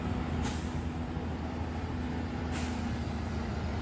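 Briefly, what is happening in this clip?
Diesel power pack of a self-propelled modular transporter running steadily with a low drone.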